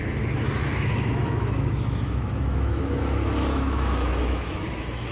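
Motor vehicle engine and road noise, louder about a second in and again around four seconds, easing off near the end.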